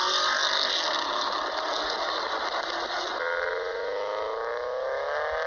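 Recorded car engine sounds from a sound quiz, one clip after another. A car engine runs first; about 3.2 seconds in it switches to a Subaru Forester's boxer four-cylinder accelerating, its pitch rising steadily.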